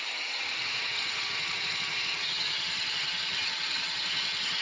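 Ryobi cordless angle grinder fitted with a finger belt sander attachment, running steadily with a loud, high hiss; a lower hum joins about a second in.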